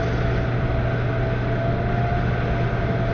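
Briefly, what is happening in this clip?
Electric fireplace running.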